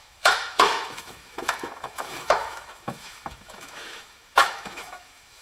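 Scattered sharp knocks and clicks of hand tool work as a rubber plug is worked out of a pickup truck's metal floor pan. Four knocks stand out, and lighter ticks fall between them.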